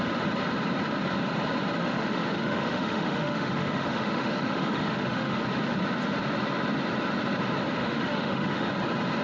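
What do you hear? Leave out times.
Steady driving noise inside a moving car's cabin: engine and tyre noise at an even cruising pace, with no change in level.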